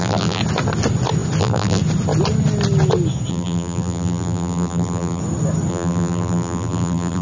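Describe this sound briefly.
Crickets chirring: a steady high-pitched insect drone.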